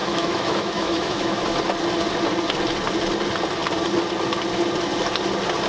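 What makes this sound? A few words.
chicken plucker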